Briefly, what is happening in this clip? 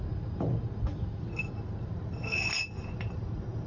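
Steel parts of a slickline releasable rope socket being handled and set down on a hard floor: a series of metal clinks and knocks, some ringing briefly.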